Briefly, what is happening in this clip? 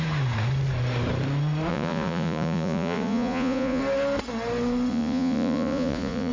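Rally car engine on a stage.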